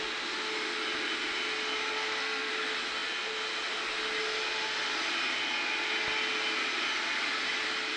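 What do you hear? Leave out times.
Hair dryer running continuously, mixed with a vacuum cleaner in the background: a steady rush of air with a constant motor hum, unchanging in level.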